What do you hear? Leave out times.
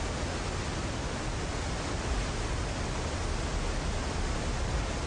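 Whitewater river rapids rushing through a rocky canyon: a steady, loud, even noise of churning water.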